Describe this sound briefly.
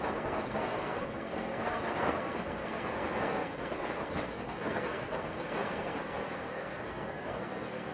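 Wind rushing over a helmet-mounted camera on a moving motorcycle, with the Yamaha YZF-R125's single-cylinder four-stroke engine running steadily underneath.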